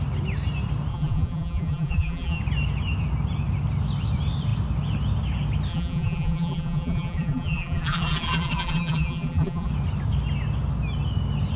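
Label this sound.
turkey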